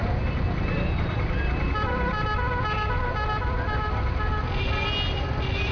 Bijapur, Central Market, Above the market
India, Karnataka, Bijapur, Market, Horn, crowd, road traffic, binaural
Karnataka, India